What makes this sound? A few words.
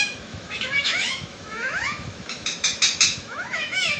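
parakeet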